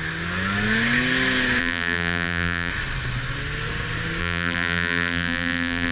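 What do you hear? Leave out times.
Snowmobile engine running as the sled moves along a trail, its pitch rising and falling several times as the throttle is opened and eased off, with a steady hiss underneath.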